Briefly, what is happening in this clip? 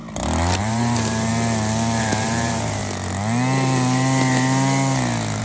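Husqvarna 545RX two-stroke brushcutter engine idling with a rapid, even pulsing.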